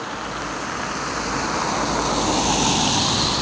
Sound effects > Vehicles
tampere car27
automobile, car, vechicle